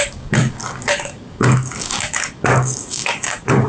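A rubber brayer rolled back and forth over a sheet of paper laid on a freshly glued canvas, the paper crinkling and rustling about twice a second as the roller presses the canvas into the PVA glue beneath.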